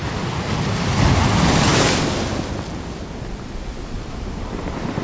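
Ocean surf: a wave breaks and washes in, swelling to its loudest about one and a half seconds in, then falls back to a steady hiss of foam.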